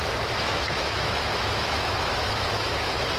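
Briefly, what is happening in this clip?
Calm sea washing steadily against shoreline rocks: a continuous, even rush of water with a few faint ticks.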